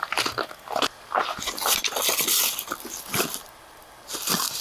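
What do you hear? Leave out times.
Hands rummaging in a fabric motorcycle bag: irregular rustling and crinkling of cloth and the gear packed inside, with a couple of sharp clicks.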